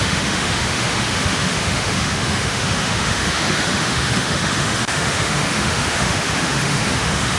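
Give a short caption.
Tall waterfall plunging onto rocks: a steady, unbroken rush of falling water.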